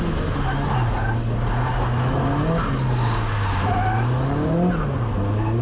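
Nissan S14a drift car's engine pulling hard, its revs falling and climbing again every couple of seconds as the throttle is worked. Under it runs the steady hiss and squeal of tyres sliding sideways.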